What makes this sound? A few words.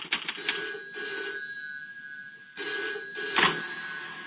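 typewriter, telephone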